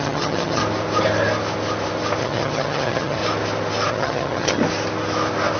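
Hand-cleaning rubs on a Rieju MRX 50 moped's grimy rear wheel, quick even back-and-forth strokes, working off dirt thrown from the chain. A steady low hum runs underneath.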